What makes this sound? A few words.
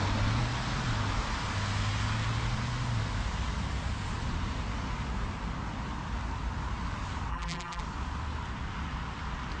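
road traffic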